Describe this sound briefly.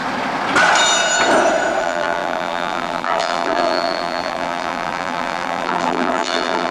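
Loose-shunted freight wagons rolling through a marshalling yard: a steady rumble of steel wheels on the rails.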